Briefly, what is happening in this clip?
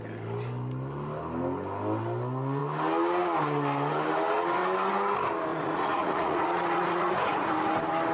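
Tuned Alfa Romeo Giulia's 2.0-litre turbo four-cylinder accelerating hard, heard from inside the cabin.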